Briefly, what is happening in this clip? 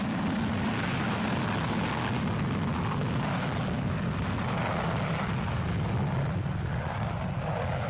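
Finnish Air Force F/A-18 Hornet fighters taking off, their twin General Electric F404 jet engines running in afterburner. The result is a loud, steady jet noise with a rough crackle as the jets accelerate down the runway and climb away.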